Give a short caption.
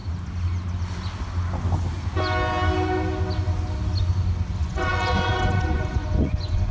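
Multi-chime air horn of an approaching diesel-led freight train: two long blasts.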